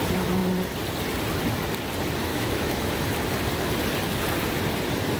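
Fast-flowing river rapids rushing steadily.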